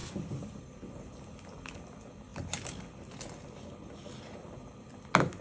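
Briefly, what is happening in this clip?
A black plastic ladle stirring a pot of curry.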